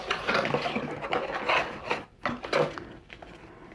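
Cardboard box flaps being pulled open, cardboard scraping and rubbing on cardboard, then the rustle of a paper card being slid out of the box. A string of short scrapes in the first three seconds, quieter near the end.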